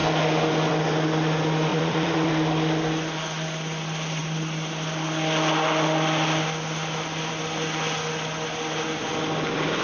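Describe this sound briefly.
Piasecki X-49A SpeedHawk twin-engined compound helicopter in flight: its rotor and ducted tail propeller give a steady hum of unchanging pitch.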